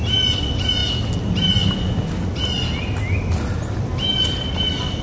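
A bird calling over and over, about once a second: each call a short rising note that settles into a held, high whistle.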